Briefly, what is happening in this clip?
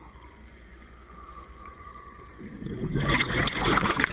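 Scuba diver breathing through a regulator underwater.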